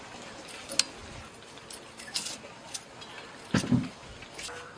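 Light clinks and taps of kitchen utensils being handled, with a sharp tick about a second in and a dull thump about four seconds in.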